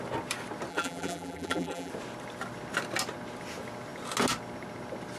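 A plastic module housing being handled and pried apart by hand: scattered small clicks and scrapes, then a loud plastic snap about four seconds in as the circuit board comes free of its casing.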